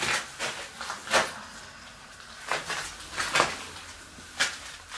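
Footsteps on a gritty dirt floor in a narrow stone passage: a series of short, uneven steps, roughly one every half second to second.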